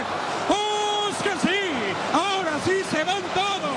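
A football commentator shouting in excitement as a late headed chance at goal is missed. A long held cry comes about a second in, followed by a quick string of short rising-and-falling exclamations.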